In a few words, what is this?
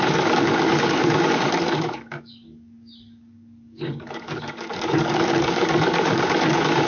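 sewing machine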